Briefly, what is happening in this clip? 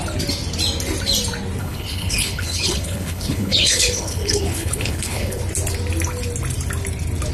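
Kitten lapping from a shallow plastic tray: a run of quick, irregular wet clicks over a steady low hum.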